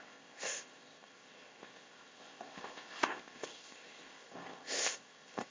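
Whippet puppy breathing out in two short, breathy puffs through the nose, about four seconds apart, with a few light clicks in between, the sharpest near the middle.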